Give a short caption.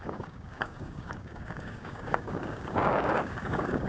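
Mountain bike rattling and clattering over a rocky trail at speed, with wind buffeting the camera microphone and irregular knocks from the wheels striking rocks.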